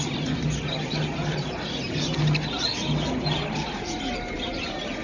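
Birds chirping faintly in the background, over a low on-and-off hum.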